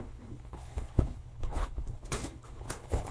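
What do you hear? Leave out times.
Cardboard trading-card boxes in plastic shrink-wrap being handled and set down on a table: scattered knocks and taps mixed with crinkling of the wrap, over a steady low hum.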